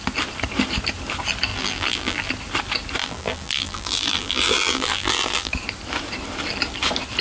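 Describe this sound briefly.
Close-miked mouth sounds of someone biting and chewing a lettuce-wrapped burger: many small crisp crunches and wet clicks.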